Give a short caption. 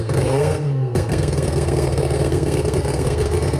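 Mazda R100 drag car's rotary engine running on stands, settling to a steady idle between sharp revs.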